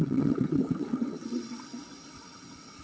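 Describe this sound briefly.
Underwater scuba breathing through a regulator: long stretches of low bubbling rumble from exhaled air, three in all, separated by quieter gaps that carry a faint hiss.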